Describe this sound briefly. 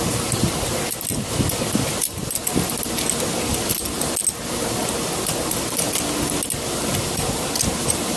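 Balisong (butterfly knife) being flipped: sharp metallic clicks and clacks as the handles and blade swing around their pivots and strike one another, in quick irregular runs with short pauses, over a steady faint hiss.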